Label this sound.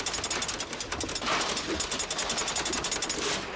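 machine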